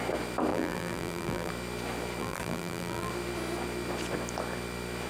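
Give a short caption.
Clothing rustle and a few soft knocks as a person settles cross-legged onto a floor cushion, picked up close by a clip-on microphone over a faint steady hum.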